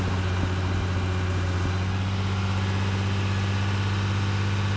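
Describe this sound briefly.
Caterpillar D3C LGP dozer's diesel engine running steadily, heard from the operator's seat.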